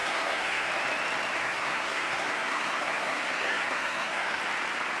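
A large audience of members of Congress applauding steadily.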